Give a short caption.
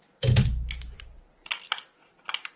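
Irregular light clicks and taps of a Shimano TLD20 2-speed reel's spool, shaft and frame being handled and fitted together.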